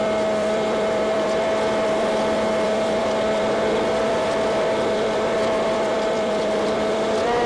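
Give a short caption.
Multiplex Easy Star's electric pusher motor and propeller running with a steady high whine over a rush of air noise.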